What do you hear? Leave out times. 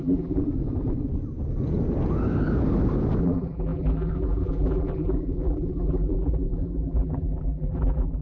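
Wind buffeting the microphone of an onboard camera on a moving snowmobile-style roller coaster train, with the rumble of the ride running underneath.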